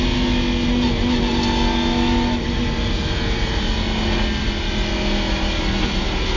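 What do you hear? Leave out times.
Track-prepped Lamborghini Huracán's V10 engine heard from inside the cabin at track speed.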